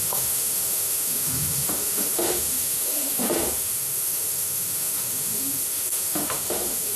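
Carrot cutlets frying in hot oil in a shallow pan, a steady sizzle. A few soft knocks come from a wooden spatula against the pan as the cutlets are lifted out.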